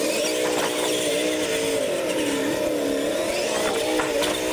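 Radio-controlled monster trucks racing, their electric motors and gears whining steadily. The pitch dips and recovers a couple of times midway as the throttle changes.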